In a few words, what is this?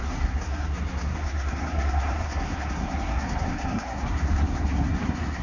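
car engine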